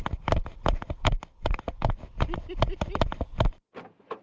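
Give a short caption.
Wind buffeting an action camera's microphone.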